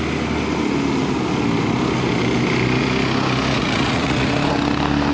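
Several quad bikes (ATVs) running in a column, their small engines making a loud, steady drone with a slight waver in pitch near the end.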